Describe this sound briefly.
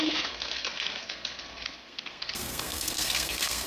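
Clear plastic bag crinkling and rustling in irregular bursts as it is handled and filled with soft cheesecake filling spooned in with a spatula.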